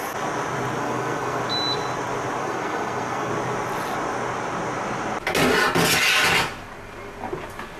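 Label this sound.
cake tin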